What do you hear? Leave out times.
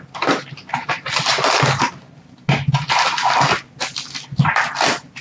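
Cardboard hobby box of Upper Deck Series 2 hockey cards being opened by hand, with its wrapped packs rustling and crinkling in short irregular bursts.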